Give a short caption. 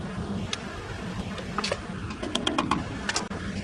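Quick runs of sharp, light taps from small metal hand tools working at the nail holes of a wooden bellows paddle.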